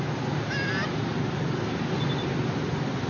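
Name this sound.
monkey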